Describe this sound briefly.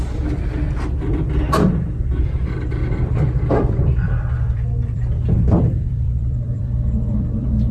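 Otis hydraulic elevator car travelling down: a steady low hum.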